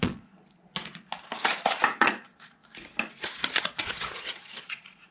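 Crinkling and rustling of the white folded card-and-paper insert from a phone box as it is handled and opened, with a few sharp clicks and light knocks as the phone and charging cable are set down on the table.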